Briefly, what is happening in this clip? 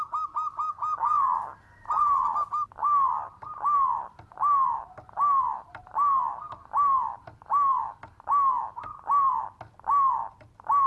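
Zebra dove (perkutut) singing. It starts with rapid rolling trills.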